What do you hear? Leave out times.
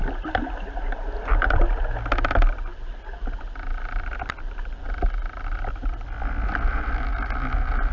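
Underwater sound picked up by a camera in a waterproof housing.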